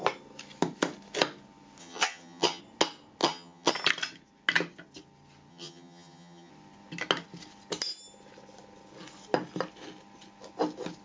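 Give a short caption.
Irregular sharp metal knocks and clinks of spanners, bolts and the steering valve body against a steel workbench while the valve is being unbolted from its plywood mount. A faint steady hum runs underneath.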